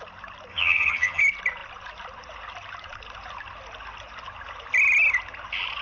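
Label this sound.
thrush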